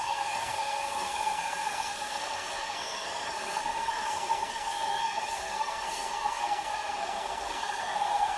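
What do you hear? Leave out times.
Onboard running sound of a moving WMATA Metro 3000-series subway car: steady rumble under a loud, held high whine with fainter tones above it and faint clicks.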